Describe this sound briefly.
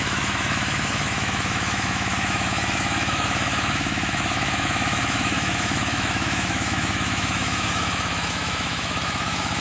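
Two-wheel hand tractor converted into a land-clearing mower, its single-cylinder diesel engine running steadily under load as it cuts through undergrowth.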